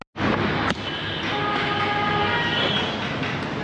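A train running: a steady rumble with a few thin, level high tones over it through the middle. It follows a brief silent gap just after the start.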